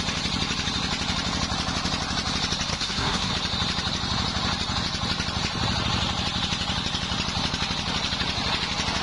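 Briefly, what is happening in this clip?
Homemade engine-driven circular sawmill running steadily while its blade rips a mahogany log lengthwise: a constant engine drone under a high whine from the blade cutting the wood.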